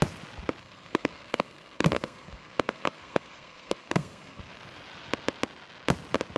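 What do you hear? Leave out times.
Fireworks display.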